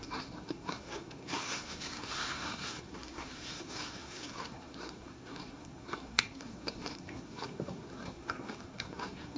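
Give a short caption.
Close-miked eating of deep-fried crispy pork belly.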